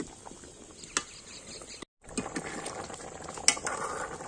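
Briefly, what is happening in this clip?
Fish curry bubbling at a simmer in a large metal kadai over a wood fire.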